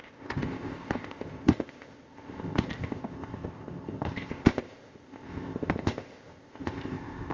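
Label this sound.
fireworks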